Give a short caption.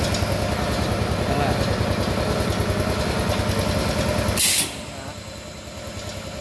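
Stainless-steel honey filling machine running steadily on automatic, with a fast, even pulsing hum.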